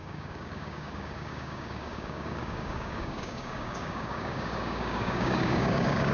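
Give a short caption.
Scania V8 trucks with open exhaust pipes pulling away and driving past, loud, the engine note rising and dropping several times.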